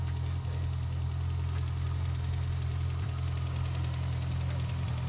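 Turbocharged Dodge 2.2-litre four-cylinder with a fully forged bottom end idling steadily through a three-inch exhaust, a deep even rumble.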